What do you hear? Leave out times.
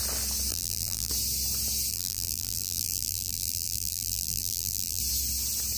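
A steady, high-pitched chorus of insects, with faint footsteps on a paved path.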